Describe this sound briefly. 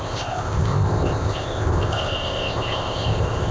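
Steady road-traffic rumble from a busy street.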